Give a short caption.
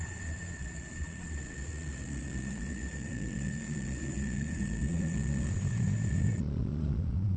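Small bench grinder running, its disc grinding the side of a steel 6201 bearing ring held in pliers to shape it into a bushing.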